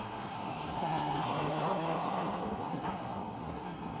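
A car driving past, its engine and tyre noise swelling to a peak and fading over a few seconds.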